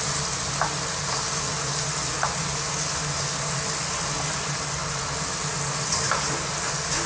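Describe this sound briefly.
Quartered onions, green chillies and tomato sizzling in oil in a wok while being stirred with a wooden spatula, which knocks against the pan now and then in short clicks. A steady low hum runs underneath.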